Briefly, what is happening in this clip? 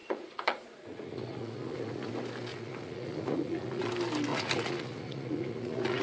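LG WaveForce top-loading washing machine.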